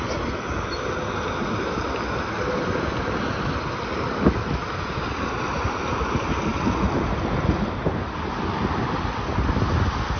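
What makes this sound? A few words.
air horn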